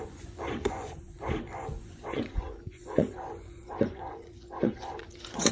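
Electric breast pump running: a steady motor hum with a rhythmic suction sound repeating a little under once a second.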